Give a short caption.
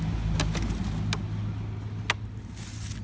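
Crackling and clicking of a cut-open plastic oil bottle being handled and pushed into a hole.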